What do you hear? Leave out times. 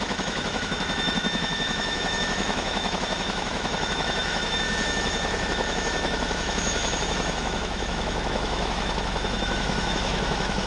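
Boeing CH-47F Chinook tandem-rotor helicopter running on the ground: rapid, steady rotor chop with a steady high whine from its twin turboshaft engines.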